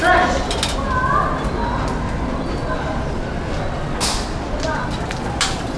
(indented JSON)
{
  "title": "streets, Novigrad, Croatia - eavning streets ambience",
  "date": "2013-07-15 21:36:00",
  "latitude": "45.32",
  "longitude": "13.56",
  "altitude": "6",
  "timezone": "Europe/Zagreb"
}